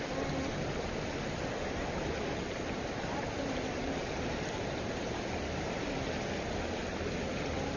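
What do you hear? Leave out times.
Shallow river water rushing steadily over a rocky bed.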